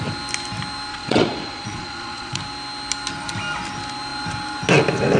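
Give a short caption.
Small plastic parts of an opened 3D printing pen clicking and rattling as the casing and gearbox are handled and worked with a screwdriver.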